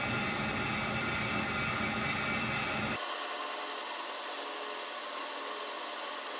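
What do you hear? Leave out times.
Pro-Cut on-car brake lathe spinning a brake rotor while its cutters take one deep single-pass cut across the rotor faces: a steady metal-cutting scrape with a whine.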